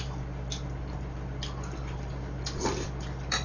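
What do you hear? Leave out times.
Scattered light clicks and taps of chopsticks against bowls and plastic food containers while eating, at irregular intervals, over a steady low hum.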